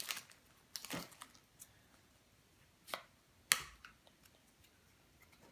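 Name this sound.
booster pack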